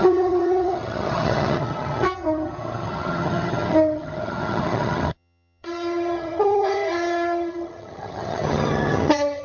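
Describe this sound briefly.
British Rail Class 66 diesel freight locomotive's two-tone air horn played as a long multi-note sequence of short high and low blasts.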